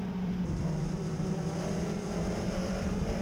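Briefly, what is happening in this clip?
Mod Lite dirt-track modified race car's engine heard from inside the cockpit at racing speed.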